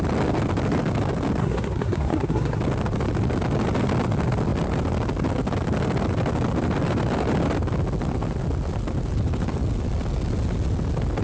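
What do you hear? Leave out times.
Helicopter in flight heard from inside the cabin: a loud, steady drone of rotor and engine noise.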